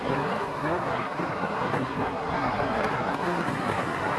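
Engines of a twin-engine widebody jet airliner, a loud, steady rush of jet noise as it moves past.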